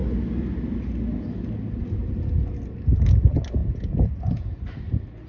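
Low rumble of road traffic passing in the street, fading over the first couple of seconds, then a cluster of low thumps and small clicks about three seconds in.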